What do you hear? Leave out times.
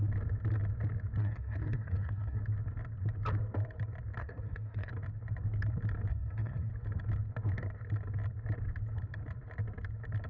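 Mountain bike riding on a trail, heard up close: a steady low rumble with frequent rattling clicks and knocks from the bike over rough ground.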